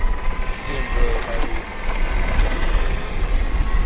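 Wind buffeting the microphone on an offshore sport-fishing boat, heard as an uneven low rumble over a steady hiss of wind and sea, with faint voices in the background.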